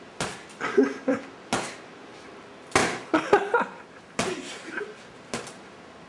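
Boxing-gloved punches landing on a heavy punching bag: about seven sharp thuds at an uneven pace, with brief vocal sounds between some of the hits.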